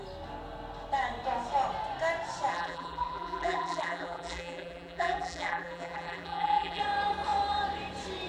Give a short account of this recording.
in front of the temple, Election propaganda vehicles, Traffic Sound, Close to school, Zoom H2n MS+XY